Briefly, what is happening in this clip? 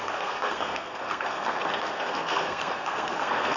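A roomful of people applauding.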